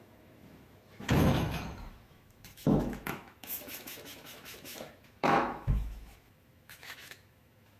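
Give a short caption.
Hand wet-sanding of a painted wheel cover from a 1950s Ransomes reel mower: abrasive paper rubbing with a steady scratchy sound, the part misted from a spray bottle.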